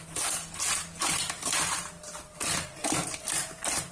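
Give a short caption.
Raw fish pieces being tossed and mixed with turmeric and spices in a steel bowl for marinating.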